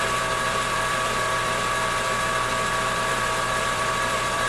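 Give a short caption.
Metal lathe running at a steady speed during single-point threading of a stainless steel part: an even machine whine of several steady tones over a low hum.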